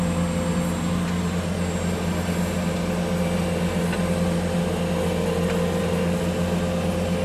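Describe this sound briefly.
Bobcat skid steer's diesel engine running at a steady pitch while driving its hydraulic auger attachment, which is boring a fence-post hole in sandy soil; heard from inside the operator's cab.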